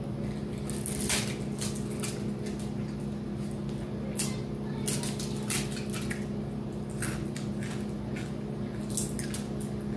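Soft wet smacks and clicks of eating by hand, as rice and fried fish are chewed and picked apart, scattered irregularly with the strongest about a second in. A steady low hum runs underneath.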